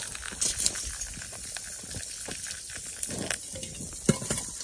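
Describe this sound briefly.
Scattered light clicks and knocks at an uneven pace.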